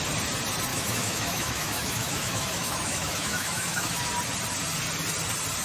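Band sawmill running with a steady, unbroken machine noise and a low hum underneath.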